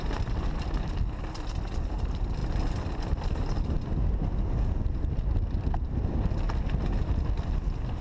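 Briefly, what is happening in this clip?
Wind rushing over the microphone, mixed with the rattle and clatter of a mountain bike riding fast down a stony trail.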